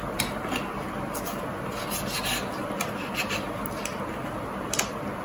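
Knife blade scraping and cutting along the bone in a raw turkey's leg joint: a series of faint scratchy scrapes, with a sharper click about five seconds in.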